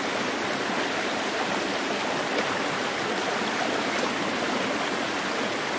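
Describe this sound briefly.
Shallow rocky creek flowing steadily, a continuous rushing ripple of water over stones, with a few faint clicks now and then.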